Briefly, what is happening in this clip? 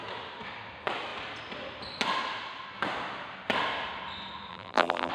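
Badminton rackets striking a shuttlecock in a fast doubles rally.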